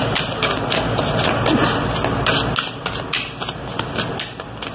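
A deck of tarot cards shuffled by hand: a run of irregular, crisp card snaps and flicks.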